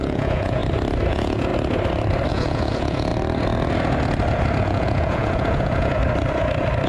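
Mini bike's small engine running at high revs under way, holding a steady pitch.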